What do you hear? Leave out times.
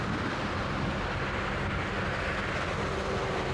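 Motorway traffic, with heavy trucks including Scania tractor units and cars passing at speed: a steady rush of tyre and engine noise over a low engine drone.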